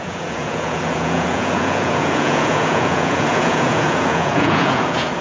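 GMC pickup truck crawling slowly over a rocky gravel trail: its engine running at low speed under the crunch and rumble of tyres over stones, with a brief louder crunch about four and a half seconds in.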